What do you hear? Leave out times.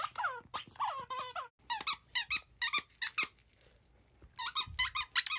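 A dog chewing a plush squeaky toy, working its squeaker in quick runs of squeaks.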